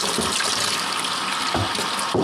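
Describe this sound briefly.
Hot tap water running steadily over a deer skull as it is cleaned.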